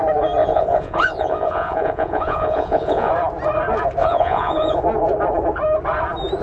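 A dense chorus of snow goose calls, many honks overlapping without a break.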